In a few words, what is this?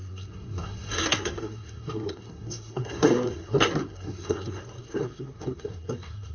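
objects handled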